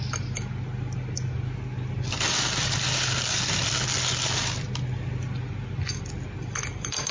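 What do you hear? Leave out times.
Ice cubes clinking and rattling against a cup as they are dropped into a pineapple drink.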